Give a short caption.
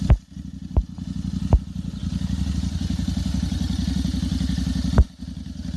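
Royal Enfield Interceptor 650 parallel-twin through a modified aftermarket exhaust.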